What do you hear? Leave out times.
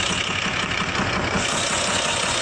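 Komatsu S6D105 turbocharged six-cylinder diesel engine running steadily at idle, an engine with blowby.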